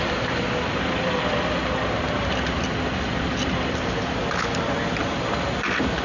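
A few sharp clicks and clinks of spark plugs and hand tools being handled over the engine. Two of them, about a second apart near the end, are the loudest. They sit over a steady background hum.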